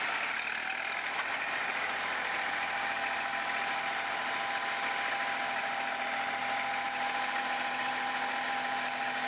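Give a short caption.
Vintage road roller's engine running.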